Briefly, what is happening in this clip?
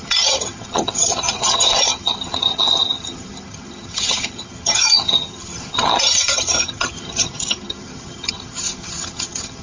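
Short clinks, knocks and scrapes of concrete pavers and a metal speed square set against one another as a paver is positioned and squared up for marking. They come irregularly.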